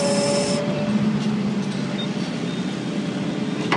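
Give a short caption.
Feed mixer wagon running as it lays feed along the bunk.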